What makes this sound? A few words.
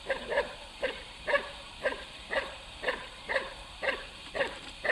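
dog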